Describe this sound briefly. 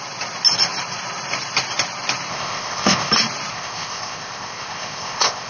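A metal utensil beating egg in a porcelain bowl.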